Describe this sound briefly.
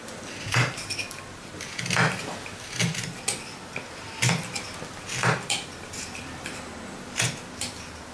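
Carving knife whittling a wooden stick.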